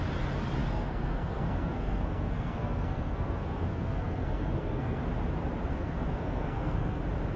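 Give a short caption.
Steady low rumble of idling diesel semi trucks around a truck-stop lot.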